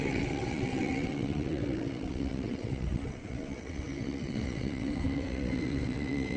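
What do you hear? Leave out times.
S-Bahn Hannover Stadler FLIRT electric multiple unit arriving and braking: wheels rumbling on the rails, with an electric traction whine that falls in pitch as it slows to a stop.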